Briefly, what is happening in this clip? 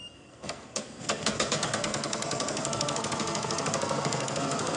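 Spangle film motif punching machine: a few scattered clicks and two short beeps.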